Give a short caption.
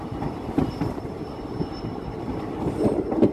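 Passenger train running on the track: a steady rumble with the wheels clicking and clacking over the rail joints.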